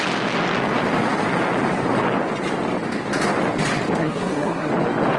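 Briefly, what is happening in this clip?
Small steel roller coaster car running along its track, wheels rumbling, with wind buffeting the phone's microphone.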